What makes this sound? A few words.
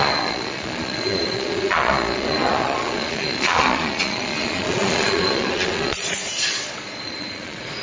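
machinery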